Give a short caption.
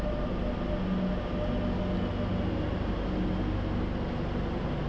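Madrid Metro Line 10 train running: a steady rolling rumble with a sustained motor whine.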